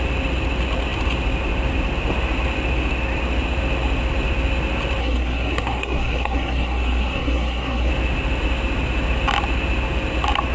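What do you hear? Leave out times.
Diesel shunting locomotive running slowly along the line.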